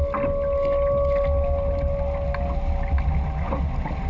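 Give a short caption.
Water rushing and splashing along the hull of a Weta trimaran under sail, with wind buffeting the microphone in a gusty low rumble.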